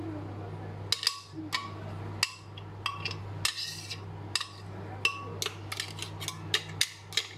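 Metal spoon scraping and clinking against the inside of a Bosch blender's glass jug as thick chili paste is scraped out: a string of short, sharp, irregular clicks that begins a little over half a second in, over a steady low hum.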